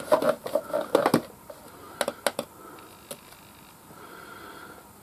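Computer mouse buttons clicking to open windows: a quick flurry of clicks in the first second and a half, then a few single clicks.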